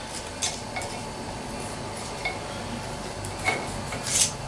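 A spanner working the valve-clearance adjuster on the rocker arm of a Simson AWO 425 T's cylinder head: a few faint, light metallic ticks and clinks, and a short scrape near the end.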